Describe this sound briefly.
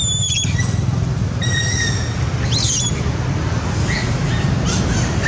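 Several short, high whistled bird calls, some sweeping up and down in pitch, over a steady low rumble.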